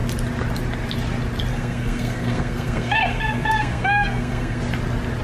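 Capuchin monkey making a quick run of four short high-pitched calls about three seconds in, over faint clicks as it eats a banana.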